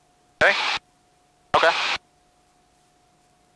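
Speech only: two short words ("okay") over an aircraft headset intercom, which cuts out between them to near silence with a faint steady tone. No rotor or engine sound comes through.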